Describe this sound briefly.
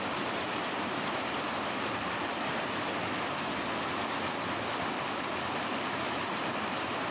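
Loud, steady rush of a fast mountain stream pouring over rocks and small cascades.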